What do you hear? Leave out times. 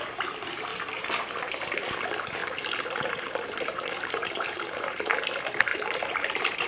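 Water trickling from a bamboo spout into a stone purification basin, a steady splashing pour.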